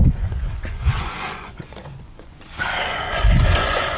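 Car rear door being handled and opened: low thumps near the start and again near the end, with rustling and wind rumbling on the microphone.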